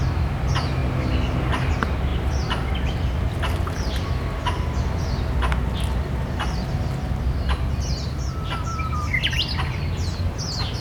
The play ground in JHONGI elementary school - Birds singing and people exercising 小鳥鳴叫與人們運動聲
Birds singing and people exercising in the play ground.